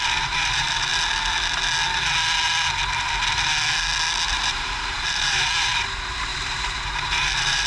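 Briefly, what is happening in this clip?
Steady rush of airflow over a wing-mounted action camera's microphone on a hang glider in flight, with a deep buffeting rumble and a faint wavering tone.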